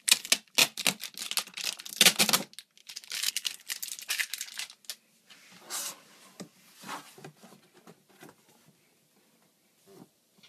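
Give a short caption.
Cardboard and foam packing of an iMac box being handled and pulled open: a busy run of short scrapes, rustles and clicks.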